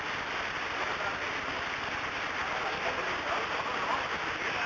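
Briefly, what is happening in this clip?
Canyon stream water rushing and splashing over rocks and a small cascade, a steady hiss.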